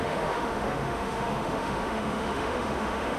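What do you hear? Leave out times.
Loud steady engine drone with a low hum, unchanging throughout.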